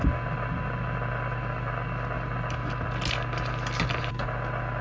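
Audio from a CB radio's loudspeaker on receive: steady hiss with a thin steady 1 kHz test tone from the signal generator in it, over a low hum. A few short clicks come in a little past halfway as test leads are handled.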